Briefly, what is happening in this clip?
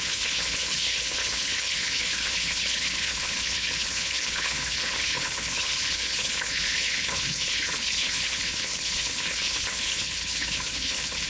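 Lamb pieces sizzling steadily as they fry in hot oil in an aluminium pot. A wooden spatula stirs them, scraping and tapping against the pot now and then.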